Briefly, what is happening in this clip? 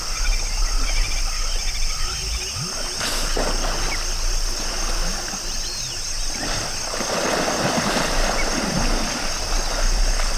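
Hippos of a pod in the water calling several times with deep grunts and honks, over a steady high-pitched background chorus.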